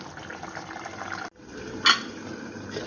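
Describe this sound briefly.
A steel ladle clinking and scraping against an aluminium cooking pot as thin curry is stirred, with some liquid sloshing.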